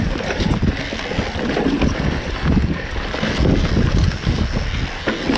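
Mountain bike riding fast down a dirt forest trail: wind buffeting the camera microphone, with tyres rumbling over the ground and sharp knocks and rattles from the bike over bumps, the sharpest near the end.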